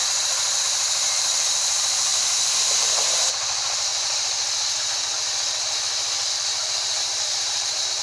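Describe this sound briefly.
Sawmill band saw running and cutting through a timber, a loud steady high hiss.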